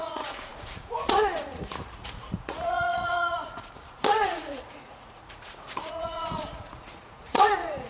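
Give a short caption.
Tennis rally on a clay court: sharp pops of the ball struck by rackets, with voices calling out again and again.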